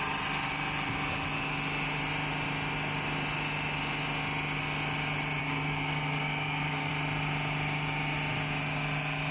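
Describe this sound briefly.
Electric hydraulic pump running with a steady hum and whine, driving a single-acting hydraulic cylinder under a load test.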